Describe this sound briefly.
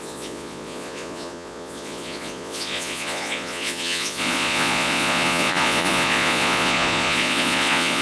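Malatang broth boiling hard in a stainless steel pan.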